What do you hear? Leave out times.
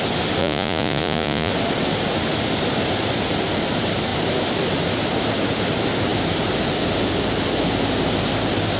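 The Rhine Falls, Europe's largest waterfall, rushing steadily: a dense, unbroken noise of the river pouring over the falls and churning through the rapids.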